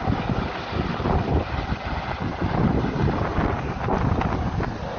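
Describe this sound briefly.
Wind buffeting the microphone in uneven gusts.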